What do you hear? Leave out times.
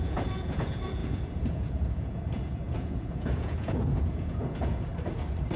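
DR1A diesel multiple unit running over the track, heard from an open carriage window: a steady low rumble with irregular wheel clacks and knocks over rail joints.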